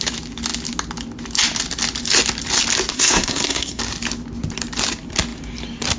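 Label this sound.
foil wrapper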